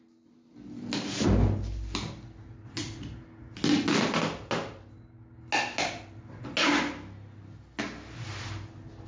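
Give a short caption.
Clear packing tape pulled off its roll in a series of short noisy strips and pressed onto a cardboard box.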